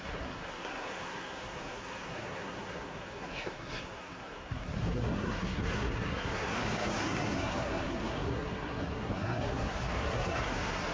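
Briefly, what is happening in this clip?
Sea waves breaking and washing over the rocks of a jetty.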